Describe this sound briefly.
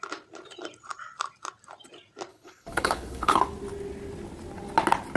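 Close-miked biting and chewing of clay pipe pieces: a dense run of sharp crunches and clicks.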